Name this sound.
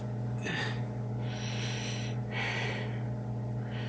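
breathing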